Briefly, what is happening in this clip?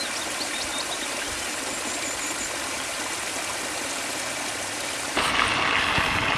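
Bicycle tyres rolling on a fine gravel path, with wind on the microphone.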